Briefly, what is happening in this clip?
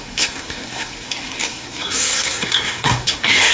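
Instant ramen being eaten from a bowl with a fork: quiet noodle slurps and small clicks of the fork against the bowl.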